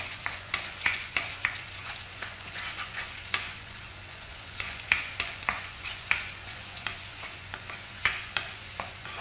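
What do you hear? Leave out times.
Raisins frying in hot ghee: a steady sizzle with many small sharp pops as the raisins puff up, and a wooden spoon stirring and scraping the pan.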